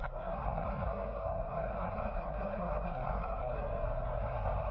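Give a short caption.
Traxxas XRT RC monster truck heard from its onboard GoPro while driving over grass: a steady motor and drivetrain whine over a dense low rumble.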